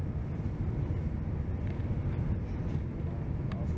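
Passenger train running: a steady low rumble, with one light click near the end.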